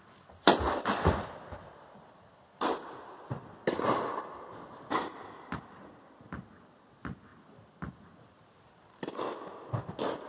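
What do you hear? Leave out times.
Tennis balls struck by rackets and bouncing on the court in a reverberant indoor hall: sharp, echoing hits in several short rallies.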